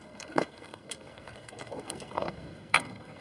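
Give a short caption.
Scattered metallic clicks and clinks of hand tools being handled at a differential's pinion.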